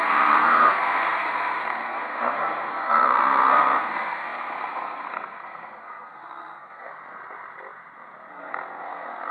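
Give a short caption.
Motocross dirt bike engine heard from a camera on the bike, revving hard and easing off again and again as it is ridden round the track.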